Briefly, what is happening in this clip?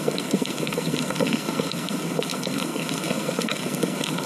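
Underwater coral reef soundscape heard through a camera housing: a dense, irregular crackle of snapping shrimp over a steady hiss.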